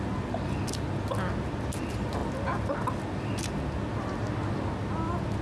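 Backyard chickens, a hen and a rooster, giving short low clucks, several in a cluster about two seconds in. A few sharp ticks and a steady low hum run beneath.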